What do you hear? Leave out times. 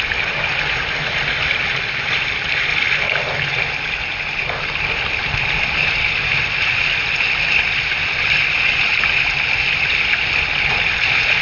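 Water rushing and gurgling along the hulls of a Hobie Tandem Island sailing trimaran kayak under sail, a steady wash heard through a GoPro's waterproof housing.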